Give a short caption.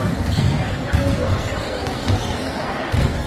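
Basketball bouncing on a wooden gym floor as it is dribbled, repeated thuds echoing in a large hall, with voices throughout.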